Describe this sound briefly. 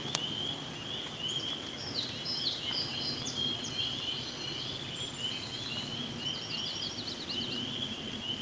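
Outdoor pond-side wildlife ambience: a steady high pulsing trill, with scattered short bird calls above it and a few sharp ticks.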